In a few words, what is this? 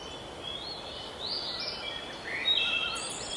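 bird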